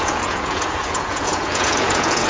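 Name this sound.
toy concrete mixer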